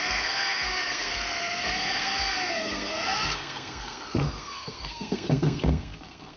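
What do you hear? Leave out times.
Handheld electric machine polisher running on a lacquered van panel, its motor pitch wavering up and down as it is pressed and moved. This is the cut-back and polishing stage after 2000-grit wet sanding.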